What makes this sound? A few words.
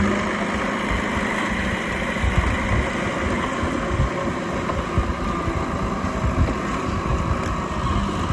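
bulldozer engine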